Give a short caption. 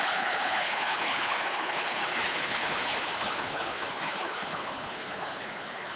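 Severn Lamb 3 ft gauge diesel locomotive and its carriages running past along the pier platform: a steady mix of engine and wheel-on-rail noise, growing louder to a peak as the locomotive draws level.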